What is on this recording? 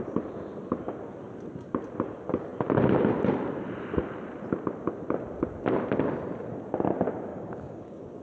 Soundscapes > Urban
Fireworks going off. Recorded with my phone.
rocket, explosion, firework, pop, bang, fireworks